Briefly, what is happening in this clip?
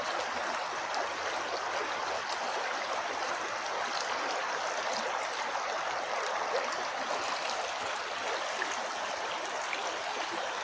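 Shallow, fast-flowing river rushing over stones: a steady, even sound of running water.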